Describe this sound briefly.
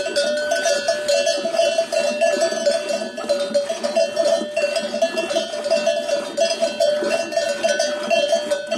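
A cow milked by hand into a metal milk can: rapid, rhythmic squirts of milk strike the can, and each stream sets off a metallic ring.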